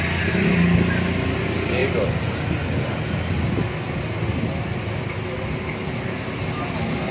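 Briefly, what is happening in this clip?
Steady street noise: road traffic running, with indistinct voices in the background.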